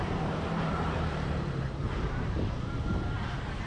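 Busy street ambience: a motor vehicle running close by, its engine hum fading out about two seconds in, over a constant low rumble of traffic and wind buffeting the microphone.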